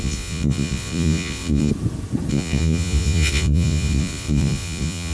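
Wind buffeting the camera microphone in uneven low gusts, with three short sharp clicks.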